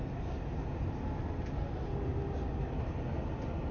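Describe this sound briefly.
Dubai Metro train running between stations, heard from inside the carriage: a steady running noise with a few faint clicks.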